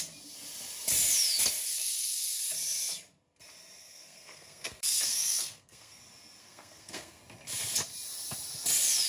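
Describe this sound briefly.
Pneumatic PET bottle blow-moulding machine.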